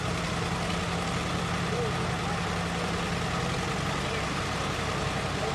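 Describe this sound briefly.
Diesel tractor engines, a Swaraj 855 FE among them, idling steadily side by side while the hitched tractors stand still, with indistinct crowd voices behind.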